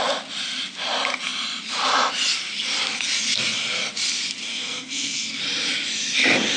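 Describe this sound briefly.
A person breathing heavily and unevenly.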